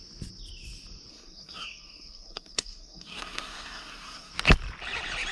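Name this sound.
fishing reel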